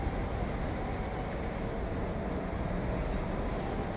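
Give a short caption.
Steady rush of wind on a bicycle-mounted action camera and of traffic while riding.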